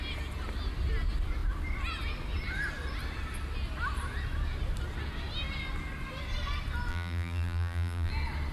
cologne, stadtgarten, fussballspiel auf wiese
schulkinder der nahe gelegenen montessori schule beim fussballspiel - im hintergrund das schreddern von ästen des grünflächenamts
stereofeldaufnahmen im mai 08 - morgens
project: klang raum garten/ sound in public spaces - outdoor nearfield recordings